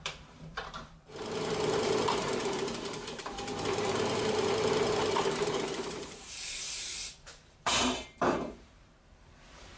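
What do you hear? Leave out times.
Knocks and clicks of plywood panels and plastic star knobs being handled and fitted.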